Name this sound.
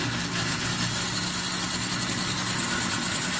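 blender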